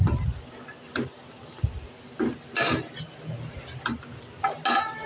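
Metal spoon scraping and clinking against the inside of a stainless steel pot while cooked biryani rice is turned over, in irregular light taps. A low thump comes just under half a second in, and two louder ringing clanks come about two and a half and four and a half seconds in.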